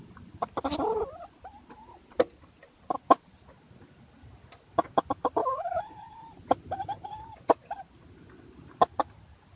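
Easter Egger hen clucking, with a drawn-out call about five and a half to seven and a half seconds in, among scattered sharp clicks and taps.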